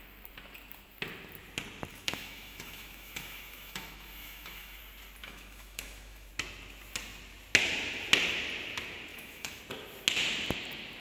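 Footsteps climbing tiled stairs, sharp taps about every half second, each ringing on in the echo of an empty, hard-walled room. A few steps about two-thirds of the way through and near the end are the loudest.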